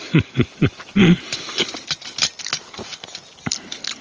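A man eating: four short hummed "mm" sounds in the first second or so, then a run of sharp clicks and scrapes as a wooden spoon works in a tin can of tuna.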